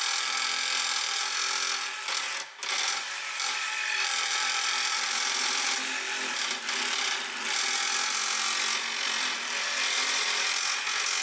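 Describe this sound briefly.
Cordless reciprocating saw with a bi-metal blade cutting steadily through steel rebar.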